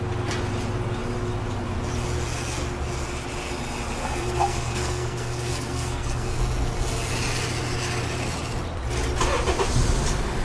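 A car engine running steadily with a low hum. Near the end there is louder rustling with a few knocks.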